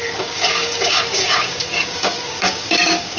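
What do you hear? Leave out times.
A spatula stirring and scraping masala around a kadai.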